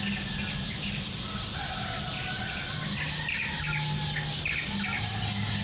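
Outdoor ambience of birds chirping over a steady, finely pulsing insect chorus, with a cluster of short bird chirps a little past the middle.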